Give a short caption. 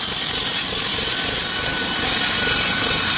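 Vertical band saw running steadily and ripping lengthwise through a log, a loud hiss of blade and sawdust over a faint whine. The high cutting hiss eases briefly a few times.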